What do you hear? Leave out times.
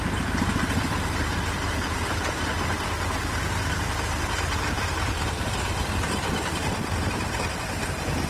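Tracked hydraulic excavator's diesel engine running steadily as the machine works through riverbank mud.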